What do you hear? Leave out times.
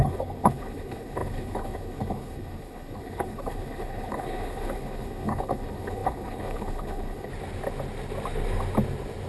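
Sea water lapping and slapping against a plastic Hobie Outback kayak hull, with a steady low wind rumble. Irregular small knocks and clicks run through it as a fish is reeled in on a spinning rod.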